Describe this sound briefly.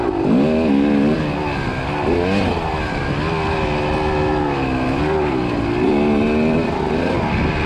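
Kawasaki KX250 two-stroke dirt bike engine under hard riding.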